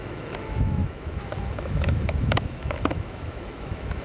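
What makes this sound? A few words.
animal call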